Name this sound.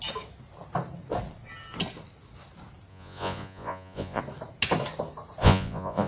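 fruit bunches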